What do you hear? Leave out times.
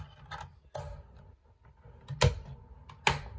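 Hard plastic clicks and snaps of a DVD case being opened, the disc unclipped from its hub, and a top-loading DVD player's lid being handled and shut.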